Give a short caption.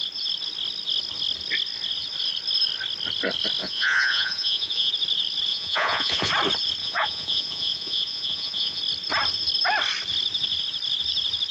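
Crickets chirping in a steady, continuous trill, with a few short knocks scattered through.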